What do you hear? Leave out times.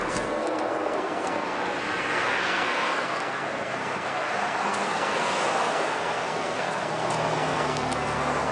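Steady noise of road traffic, with a low hum running under it; it starts suddenly.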